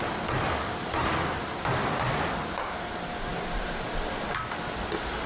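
A Chinese cleaver chopping through a raw fish head onto a thick wooden chopping block: about four heavy chops in the first two and a half seconds, then quieter knocks and handling of the cut pieces.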